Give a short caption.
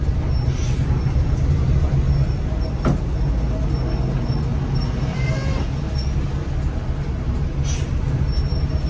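Hino R260 coach's diesel engine running with a steady low drone.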